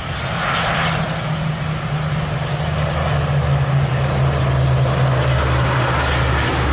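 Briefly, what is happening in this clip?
A FedEx Feeder ATR 42's twin turboprop engines and propellers as it rolls along the runway.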